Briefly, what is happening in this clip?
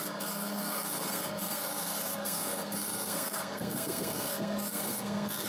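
Wood lathe running with a steady hum while a hand-held turning tool cuts into the spinning wooden blank: a continuous scraping, rasping sound of wood being turned.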